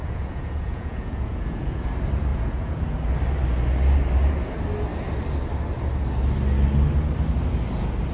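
City street traffic: a steady rumble of road vehicles, with a faint high squeal near the end.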